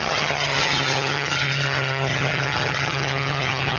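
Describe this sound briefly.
Vintage single-engine piston fighter at full power climbing out just after takeoff.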